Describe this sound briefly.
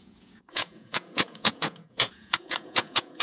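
Small magnetic metal balls clicking as they snap onto one another and onto a block, in quick runs of sharp clicks.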